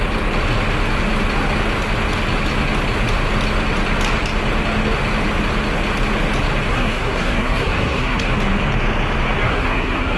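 Steady hum of an idling bus engine, mixed with the hiss of a Pilox aerosol spray-paint can being sprayed onto a bus bumper; the higher hiss drops away near the end.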